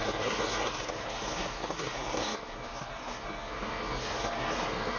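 Log truck's diesel engine running steadily at idle under a broad, even hiss, which dips slightly about halfway through.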